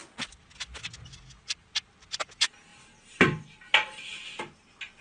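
Tools being handled: scattered light clicks and taps, then two louder knocks about half a second apart as a spirit level is set against the wall, followed by a brief scrape against the wall.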